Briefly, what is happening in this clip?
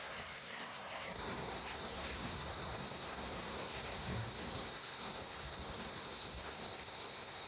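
Steady outdoor ambient noise with a thin, high steady tone.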